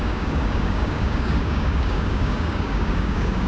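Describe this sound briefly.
EP1M AC electric locomotive pulling a passenger train away at low speed, running with a steady loud, deep drone and a faint steady whine.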